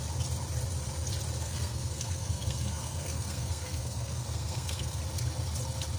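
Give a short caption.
Tap water running steadily into a stainless steel sink, with small splashes and faint clicks as hands rub and rinse a soaked sea cucumber under the stream.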